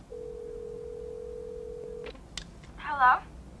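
A telephone ringing tone in the handset, one steady tone for about two seconds, then a few clicks as the call is picked up and a thin voice answers over the line.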